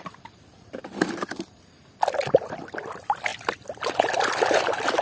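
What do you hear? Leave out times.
Water splashing and trickling as a muddy plastic toy vehicle is handled and washed, with small plastic clicks and knocks.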